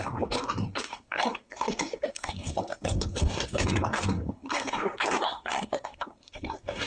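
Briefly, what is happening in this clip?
Doberman eating raw meat from a plate.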